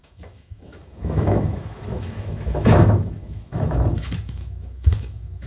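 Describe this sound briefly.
Rustling and soft knocks and thuds of someone getting out of bed and walking out of the room.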